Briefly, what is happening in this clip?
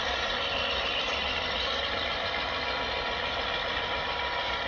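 Sound-decoder diesel engine sound from O scale Atlas GP7 model locomotives fitted with LokSound decoders, a steady engine drone as the pair run with their train.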